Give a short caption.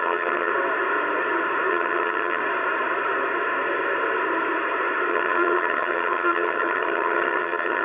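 Uniden CB radio's speaker giving out a loud, even rush of static from an incoming signal on the channel.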